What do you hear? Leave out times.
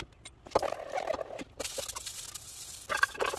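Stiff plastic-bristle brush scrubbing a degreaser-wet front brake caliper and wheel hub in quick, irregular scratching strokes, some of them squeaking.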